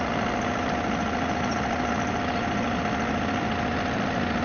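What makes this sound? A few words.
excavator engine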